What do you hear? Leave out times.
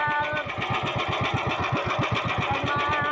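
Small outrigger boat's engine running with a rapid, even throb.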